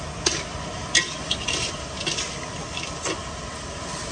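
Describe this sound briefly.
Scattered sharp clinks and clatters of utensils and dishes over a steady low rumble.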